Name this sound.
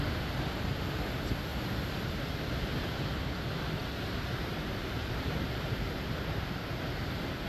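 waterfall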